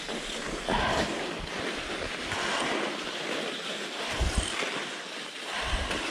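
Cross-country skis sliding over groomed snow, a steady swishing hiss, with wind rumbling on the microphone now and then.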